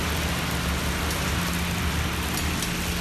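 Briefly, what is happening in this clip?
Raw stuffed buns frying gently in oil in a wide iron pan, over a low steady hum.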